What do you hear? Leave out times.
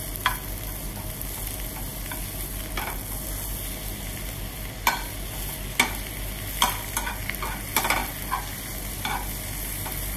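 Spinach, bacon and garlic sautéing in a frying pan with a steady sizzle, broken by irregular clinks and scrapes of a metal spoon stirring against the pan as the spinach wilts.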